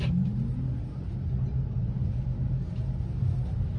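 Tram heard from inside the car while running: a steady low rumble, a sharp click about a quarter of a second in, then a thin motor whine rising in pitch over the next couple of seconds as the tram gathers speed.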